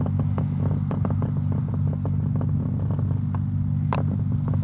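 An engine running steadily at a distance, a constant low hum, with light clicking over it.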